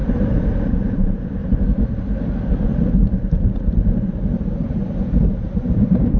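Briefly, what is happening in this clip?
Steady wind rushing over a bicycle-mounted camera's microphone at racing speed, about 29 mph, mixed with road and tyre noise, continuous and loud throughout.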